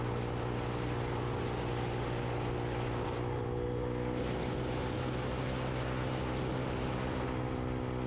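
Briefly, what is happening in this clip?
Lexmoto Viper 125's single-cylinder four-stroke engine running under load while riding, with wind and road rush on the microphone.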